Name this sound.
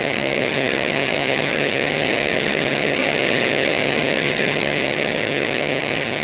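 waterfall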